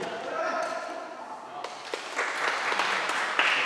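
Badminton play in an echoing hall: a sharp racket strike right at the start and a few lighter knocks later, with men's voices calling out.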